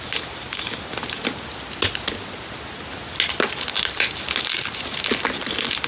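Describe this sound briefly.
Gym chalk being crushed and crumbled by hand: dry, crisp crunching and crackling, with irregular sharp snaps as chalk pieces and painted chalk tiles break.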